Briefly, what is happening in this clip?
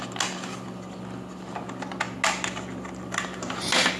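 Scattered plastic clicks and taps from a toy quadcopter's handheld controller being handled, its sticks and buttons worked.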